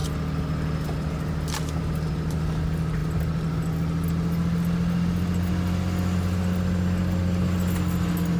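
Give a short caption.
Truck engine running steadily as heard from inside the cab on a dirt road, with a few sharp clicks and rattles.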